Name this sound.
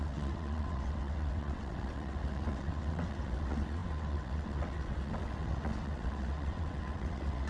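diesel locomotive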